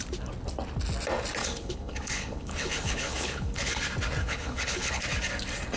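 Close-miked eating: corn on the cob in sauce being bitten and chewed, a run of wet crackles and clicks with a couple of sharper crunches about one and a half and two and a half seconds in.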